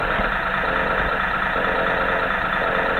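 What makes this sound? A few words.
RC truck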